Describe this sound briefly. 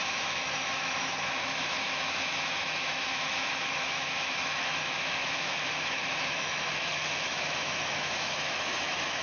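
Airbus A320 jet engines running at taxi power as the airliner rolls slowly.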